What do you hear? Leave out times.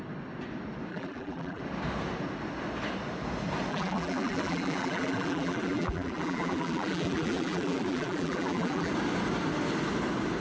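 R68A subway train pulling into the station and rolling along the platform.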